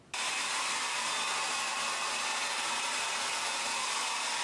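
Handheld hair dryer switched on about a third of a second in, then running steadily while blow-drying hair.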